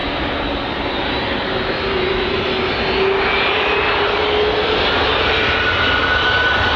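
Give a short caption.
Boeing 747-400 freighter's four GE CF6-80C2 turbofans spooling up to takeoff power for the takeoff roll.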